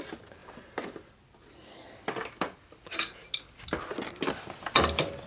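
Steel lathe tools and parts clinking and clattering as they are handled: a string of light metallic clicks that gets busier toward the end.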